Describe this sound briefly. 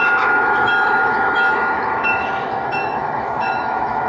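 G scale model diesel switcher running through the yard, with the steady engine drone of its sound system and regular clicking from the track.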